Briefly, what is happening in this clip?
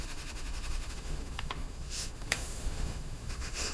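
Glass dip pen nib scratching across paper as it writes, in short irregular strokes.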